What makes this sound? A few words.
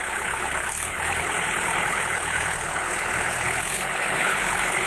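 tractor engine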